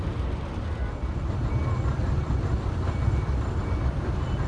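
Steady low rumble of a heavy vehicle's engine in street noise, with a faint short beep about once a second.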